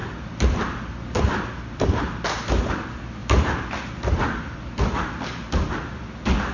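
Bare feet landing on foam floor mats as a person jumps repeatedly: a dull thud about every three-quarters of a second, some ten in all.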